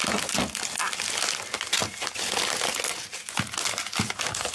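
Plastic pet-food pouches and packets crinkling and rustling as hands pull them out of a cut plastic mesh bag, a run of small irregular crackles.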